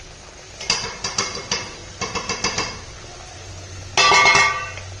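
Metal spatula and steel bowl clinking against an iron kadhai as spices are knocked off into hot oil. There is a run of quick sharp clinks about a second in and another about two seconds in, then a louder ringing clang about four seconds in.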